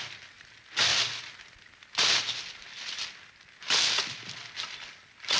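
A bolo knife chopping: five sharp, hard chops at uneven intervals, each trailing off over about half a second.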